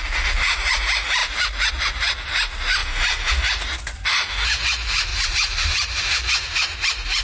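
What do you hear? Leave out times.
Greater coucal nestlings begging.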